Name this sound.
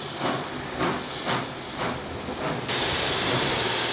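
steam locomotive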